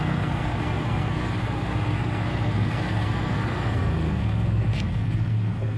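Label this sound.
engine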